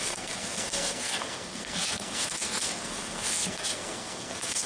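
Soft rustling and flicking of small paper matchbox-label stickers as stacks are lifted from their cardboard box and leafed through by hand, with a few light clicks.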